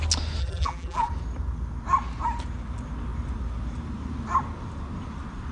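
About five short, high animal calls, spaced irregularly, over a low steady rumble, with a brief rustle in the first second.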